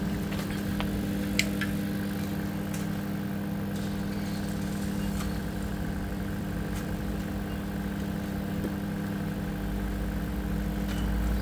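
Bajaj 1701 MT DLX microwave oven running with its cover off: a steady mains hum from the transformer and fan. The oven runs but does not heat the water, which the repairer takes for a faulty magnetron.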